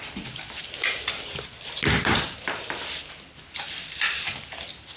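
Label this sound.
shoe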